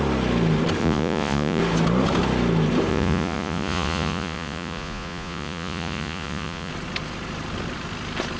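Remapped, LPG-converted 1.4 four-cylinder engine of a Ford Fiesta MK7, heard at the tailpipe of its original exhaust. Its revs fall away from a throttle blip, it is blipped once more about half a second in, and then it settles to a steady, quieter idle.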